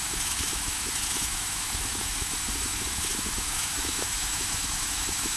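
Cessna 172S's Lycoming IO-360 four-cylinder engine running at taxi power: a steady low rumble under an even hiss.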